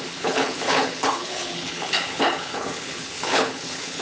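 Wooden spatula stirring and scraping thick beef pepper masala around a pan, in about seven irregular strokes, over a steady low sizzle from the hot pan.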